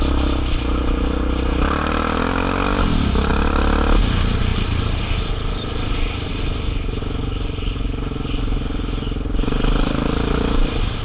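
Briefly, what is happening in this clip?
Off-road motorcycle engine running at low trail speed, its note wavering with the throttle.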